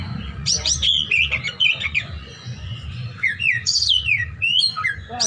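Caged oriental magpie-robin (kacer) singing in quick bursts of sharp, downward-sweeping whistles, over a steady low rumble.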